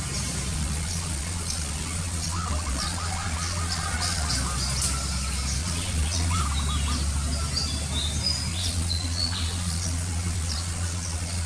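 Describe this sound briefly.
Birds calling in short runs of quick repeated notes several times, with faint high chirps, over a steady low rumble.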